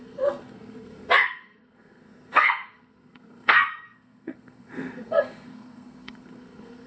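Dachshund barking at his own reflection in a glass cabinet door: about six sharp, separate barks over roughly five seconds.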